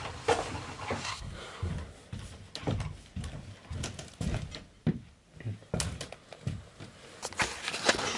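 Footsteps and scattered knocks and rustles of a person walking across a cluttered room. Denser, louder knocks and rustling near the end as the camera is handled.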